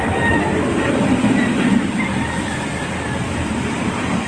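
A steady, fairly loud rumbling background noise like a passing vehicle, with a few faint brief whistle-like tones over it.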